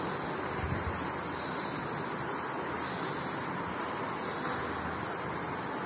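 Chalkboard duster wiping across a chalkboard in slow strokes, soft rubbing swells over a steady high hiss, with a couple of light knocks near the start.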